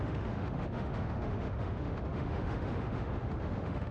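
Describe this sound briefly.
Steady wind noise buffeting the camera microphone on a motorcycle riding at road speed, mixed with the bike's running engine and tyres.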